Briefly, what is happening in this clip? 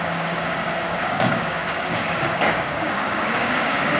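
Volvo garbage truck engine running steadily at low speed, slowly growing louder as the truck comes closer.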